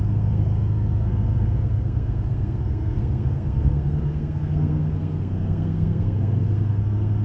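Diesel railcar's engine and running gear heard from inside the passenger cabin as the train pulls away from the station: a steady low rumble and hum, the engine note rising a little partway through as it accelerates.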